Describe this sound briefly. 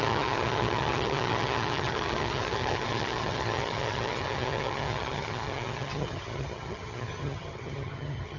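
Mat '54 'Hondekop' electric multiple unit passing along the track.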